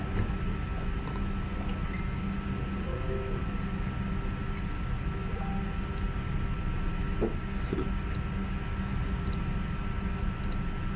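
Steady low room hum and hiss from running equipment, with a thin steady whine and a few faint clicks scattered through.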